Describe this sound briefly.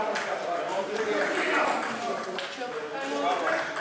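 Table tennis ball being struck back and forth in doubles rallies: short, sharp clicks of the ball off the paddles and bouncing on the table, with pauses between points. Indistinct voices talk underneath.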